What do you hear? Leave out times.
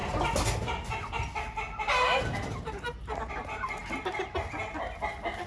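A flock of chickens, roosters among them, clucking and calling steadily.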